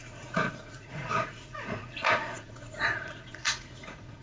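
Soft sniffing at a small plastic slime container held up to the nose, with two sharp plastic clicks about a second and a half apart.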